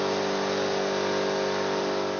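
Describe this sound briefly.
A direct-drive piston air compressor running loud and steady, alternating with a silenced oil-free compressor running far quieter.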